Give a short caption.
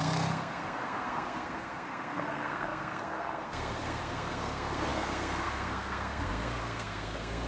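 Performance car engines revving hard as the cars pull away one after another, each rising in pitch through the gears.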